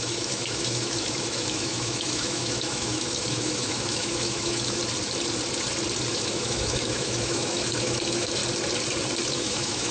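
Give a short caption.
Top-load washing machine filling: a stream of water pours from the fill inlet into the tub and splashes steadily, with a steady low hum underneath.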